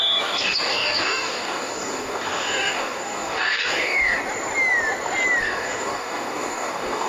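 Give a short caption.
Bird calls and chirps over a steady outdoor background, with short runs of quick falling whistled notes.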